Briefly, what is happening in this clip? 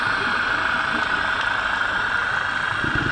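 Underwater sound heard through a camera housing.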